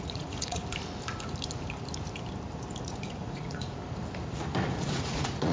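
Soup stock dripping from a conical metal strainer into a stockpot, faint irregular drips. Near the end, a few sharp metal knocks as the strainer is lifted and set down.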